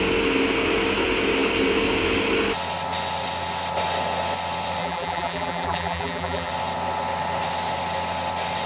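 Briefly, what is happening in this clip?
Sandblast gun hissing steadily in a blast cabinet as it strips small metal coffee-grinder parts, the sound changing abruptly at several cuts between clips.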